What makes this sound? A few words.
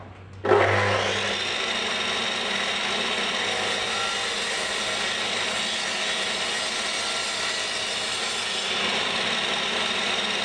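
mitre saw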